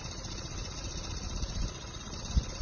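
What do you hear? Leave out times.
Small single-acting oscillating model steam engine running steadily on compressed air at about three psi, giving an even, continuous hum.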